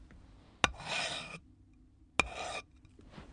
Scraping Wood v3
Just someone scraping wood
scrape, scraped, scraping, pull, wood, brush, pulling, grind, grinding, brushing